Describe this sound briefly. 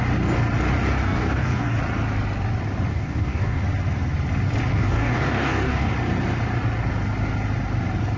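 ATV engines running steadily as a line of quad bikes rides along a dirt trail, a constant low drone under a wash of road and wind noise.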